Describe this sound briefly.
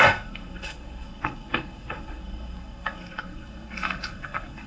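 Small clicks and taps of 3D-printed plastic parts and a soldering iron being handled on a wooden workbench while heat-set inserts are pressed in.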